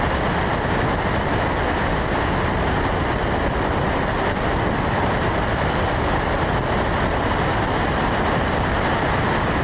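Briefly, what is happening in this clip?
Car driven at track speed, heard from a roof-mounted camera: heavy wind rush over the microphone, with engine and tyre noise beneath, loud and steady throughout.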